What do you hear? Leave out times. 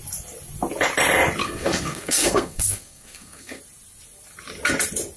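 A wooden spatula stirs and knocks against a metal kadhai while cumin, mustard and coriander seeds crackle in hot mustard oil, giving scattered clicks and knocks.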